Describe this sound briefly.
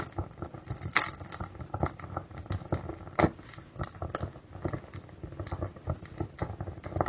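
Toy steam engine's boiler heating over its burner, giving faint, irregular ticking and crackling with no steady rhythm; the engine is not yet running.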